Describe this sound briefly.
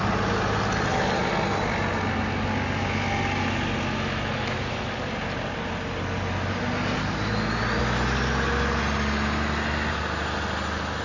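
Remote-control scale off-road truck running: a low steady drone, with a thin high electric-motor whine that falls slowly and rises again later.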